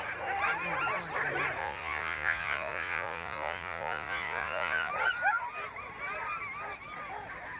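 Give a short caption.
A crowd of harnessed sled dogs barking, yipping and howling all at once in a dense, unbroken chorus.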